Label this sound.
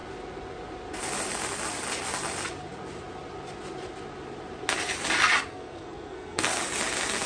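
welder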